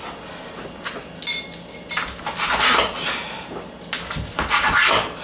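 A kitchen knife cutting through soft bread sandwiches on a cutting board. Two sharp clinks come about a second and a half and two seconds in, then rasping sawing strokes of the blade.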